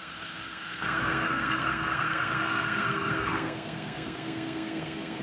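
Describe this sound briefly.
Power drilling: a CNC router's spindle and a handheld electric drill running together over a steady machine hum. Motor pitches whine up and down as the drills start and stop, and stretches of hiss come and go.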